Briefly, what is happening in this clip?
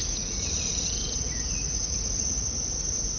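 Steady high-pitched chorus of insects trilling in a woodland at dusk.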